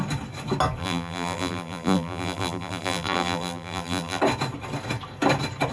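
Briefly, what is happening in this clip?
Miele W 426 front-loading washing machine tumbling its wash: the drum motor hums while the laundry swishes and knocks inside the turning drum.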